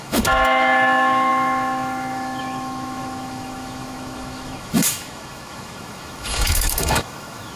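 A bell-like tone struck once, ringing out with many overtones and fading over about four seconds. A single short sharp hit follows about five seconds in, and a brief noisy burst comes near the end.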